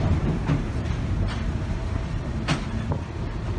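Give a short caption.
Passenger train running, heard from inside the carriage.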